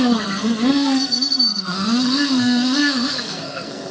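JCB backhoe loader's diesel engine revving under load as the front bucket pushes into a fallen tree, its pitch rising and falling in smooth swells, then easing off near the end.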